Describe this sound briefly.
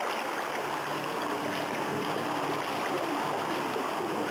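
Steady rush of flowing water with small splashes and drips.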